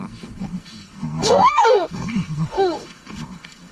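Chihuahua puppies at play: one loud yelp that rises and falls in pitch about one and a half seconds in, then a shorter, fainter yelp near three seconds.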